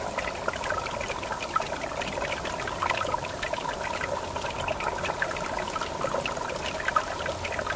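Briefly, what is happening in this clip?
River water trickling and babbling steadily, a continuous rush dotted with many small splashes.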